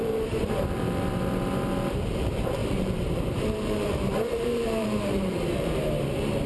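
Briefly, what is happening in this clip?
Lotus race car's engine heard from inside the cockpit under hard acceleration, its pitch climbing through the gears with breaks at each upshift.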